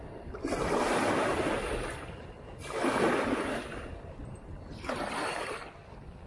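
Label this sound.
waves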